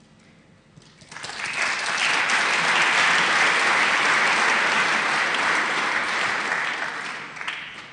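Audience applauding. The clapping starts about a second in, swells to a steady peak and dies away near the end.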